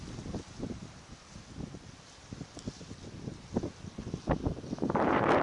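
Wind buffeting the microphone in irregular low gusts, swelling into a much louder gust near the end.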